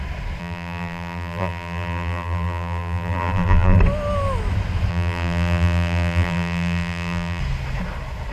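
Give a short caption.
Wind buffeting the action camera's microphone in flight under a tandem paraglider, an uneven low rumble that swells and fades.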